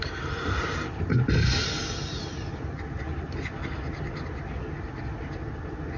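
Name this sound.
paintbrush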